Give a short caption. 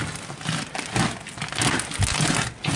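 Hands kneading and squeezing a thick crunchy slime with small beads mixed through it, giving dense, irregular crackling and crunching.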